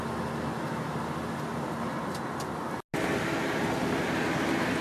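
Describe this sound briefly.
Steady engine hum and road noise heard from inside a moving car.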